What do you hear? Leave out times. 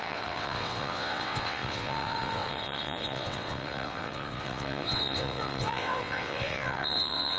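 Busy indoor volleyball hall: many overlapping voices of players and spectators, with volleyballs bouncing and thudding on the hard court floor and frequent short high squeaks of sneakers, plus a few sharper thuds of balls being hit.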